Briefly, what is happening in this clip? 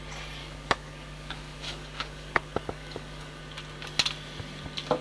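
A camcorder's steady low electrical hum.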